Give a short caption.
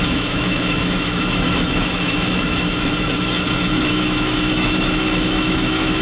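Dafra Super 50cc motorcycle's small engine running steadily at cruising speed, with wind and road noise rushing over the handlebar-mounted microphone.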